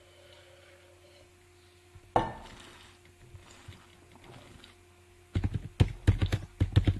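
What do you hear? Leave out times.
Typing on a computer keyboard in two fast bursts of key clicks, with a few single clicks in between, over a steady electrical hum.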